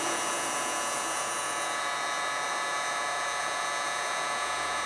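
Steady electric hum with a high whine made of several fixed tones, like a small electric motor running at constant speed.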